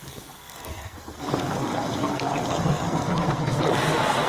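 Rushing, splashing water that swells in about one and a half seconds in and then runs on at a steady level.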